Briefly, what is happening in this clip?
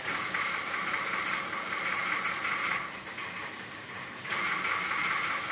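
A steady mechanical hiss.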